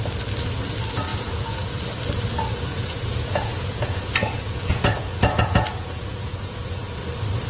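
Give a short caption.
Chopped garlic and onion sizzling in oil in a pot while a wooden spatula stirs, scraping and tapping against the pan.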